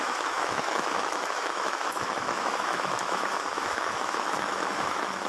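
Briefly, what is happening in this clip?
Heavy typhoon rain pouring onto a road, a steady loud hiss of rain on the wet surface.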